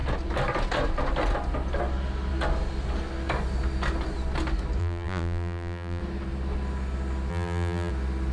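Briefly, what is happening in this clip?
Cat 307 mini excavator's diesel engine running steadily under hydraulic load as the bucket works soil.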